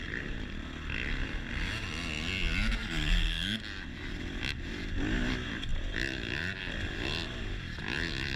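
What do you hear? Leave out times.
Dirt bike engine heard from a camera on a moving bike, revving up and down as it rides the track. Occasional knocks come through.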